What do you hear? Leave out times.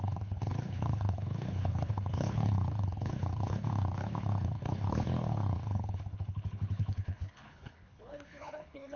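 Motorcycle engine, the Hero Karizma ZMR's 223 cc single-cylinder four-stroke, heard through twin aftermarket Hayabusa-style silencers.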